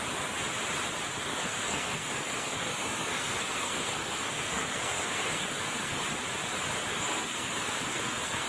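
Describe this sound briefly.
Steady, loud din of textile mill machinery: a dense, even rushing clatter with no pauses or changes.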